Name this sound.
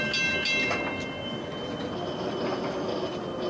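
level crossing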